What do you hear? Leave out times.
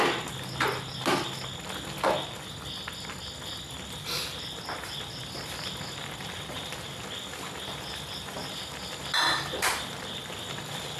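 Metal spatula clinking and knocking against an aluminium wok while noodles and vegetables are stirred.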